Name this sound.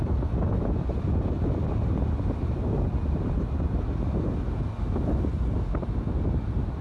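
bus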